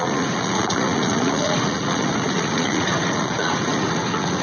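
Steady rushing of running water, with a few faint knocks.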